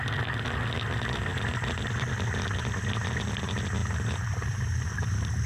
Sound effects > Objects / House appliances
A looping version of a recent hydrophone recording requested by a fellow member.
water, tap, hydrophome, bathrrom, sink